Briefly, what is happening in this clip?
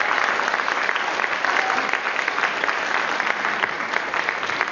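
Theatre audience applauding.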